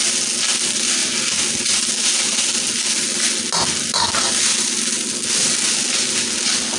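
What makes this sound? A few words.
wok stir-frying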